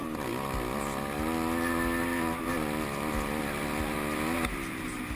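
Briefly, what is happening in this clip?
150 cc pit bike's single-cylinder four-stroke engine revving up and down under the rider's throttle.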